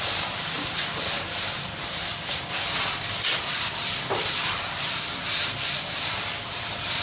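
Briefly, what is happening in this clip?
Blackboard duster wiping chalk off a blackboard in quick, repeated rubbing strokes.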